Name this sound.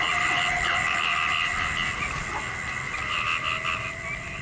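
frogs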